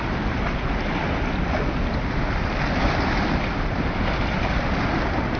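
Steady rushing noise of wind on the microphone over choppy river water, with a low rumble.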